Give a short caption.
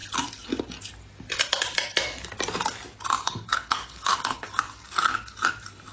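Teeth biting into and crunching a slab of hard ice: a quick, continuous run of crackling crunches and squeaky scrapes as pieces snap off and are chewed.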